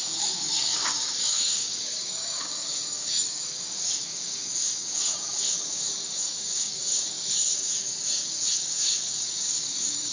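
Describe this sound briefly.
Airbrush spraying paint, a steady high hiss of compressed air that swells and dips over and over as the trigger is worked for each quick dagger stroke.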